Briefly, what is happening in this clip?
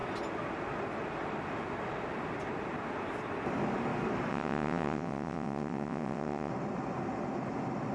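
Steady rushing cabin noise of a Boeing 747-400 airliner in flight, airflow and engine drone together.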